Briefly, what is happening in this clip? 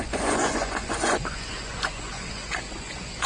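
A person eating roasted snail meat.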